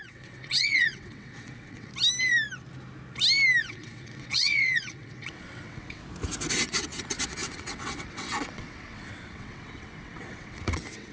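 A nine-day-old kitten mewing five times, about a second apart, in high thin calls that rise and fall in pitch. Then rustling and scraping as a hand lifts and holds it in a cardboard box, with a single knock near the end.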